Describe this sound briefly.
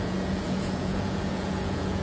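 Steady low hum over a constant hiss of background noise, with no distinct events.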